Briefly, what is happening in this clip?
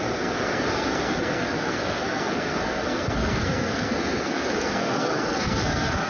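Steady rushing of river water around a floating boat.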